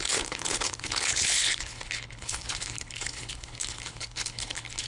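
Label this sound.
card pack wrapper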